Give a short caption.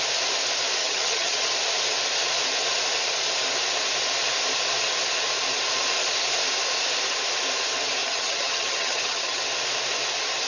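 A steady hiss with a few faint light ticks.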